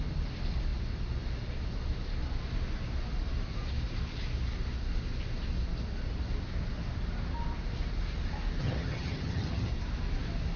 野柳地質公園, New Taipei City - Outside the restaurant kitchen
Outside the restaurant kitchen
New Taipei City, Taiwan, 25 June 2012, ~17:00